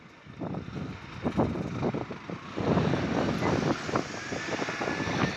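Town-centre road traffic and a lorry's diesel engine running, mixed with irregular knocks and rustle from a hand-held phone carried while walking. A faint thin whine comes in near the end.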